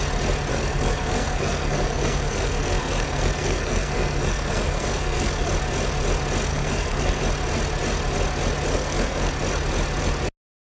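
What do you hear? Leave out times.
Jeep engine idling with a vacuum hose pulled off.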